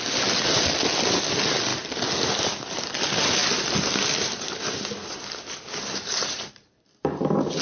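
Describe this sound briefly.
Crumpled paper packing rustling and crinkling as clay cups are unwrapped from a cardboard box.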